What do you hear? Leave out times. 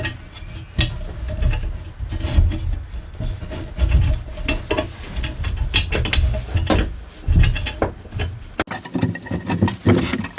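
Wooden 2x10 board and metal sink support bars being handled and test-fitted against a van wall: irregular knocks, clunks and metal clinks.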